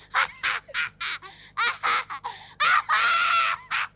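A girl's high-pitched laughter in quick repeated bursts, rising into one long, loud shriek of laughter about three seconds in.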